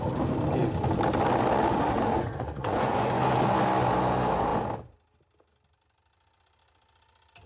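Twin-tub washing machine's wash pulsator running with a loud, rough grinding noise ("grog grog") while a hand presses down on it, dipping briefly about two and a half seconds in and cutting off about five seconds in; a single thump near the end. The rough noise is the sign of a fault the repairer places in the gearbox.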